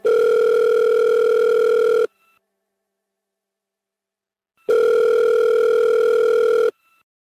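Telephone ringback tone on a call: two rings, each a steady tone about two seconds long, about two and a half seconds apart.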